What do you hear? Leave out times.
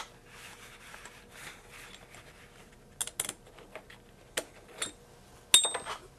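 Small metal kit hardware, standoffs and screws, clicking and clinking as it is handled and fitted onto an aluminium robot chassis. The light metallic taps come scattered and irregular, with a brief ringing on some of them.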